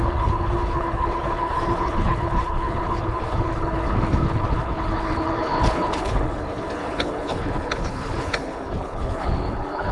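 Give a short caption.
Steady whine of an electric bike's motor over wind rumble on the microphone.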